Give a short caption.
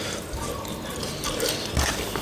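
Close-miked eating sounds of two people eating rice by hand: wet chewing and lip-smacking, with many sharp clicks and taps as fingers gather rice against a metal tray.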